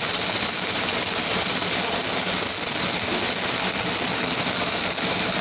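Steady sizzling of a hot iron griddle under an omelette yakisoba, with a low steady hum beneath it.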